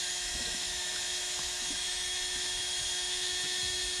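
Electric fishing reel winding in line from the bottom: a steady motor whine that holds one pitch. A single sharp click comes near the end.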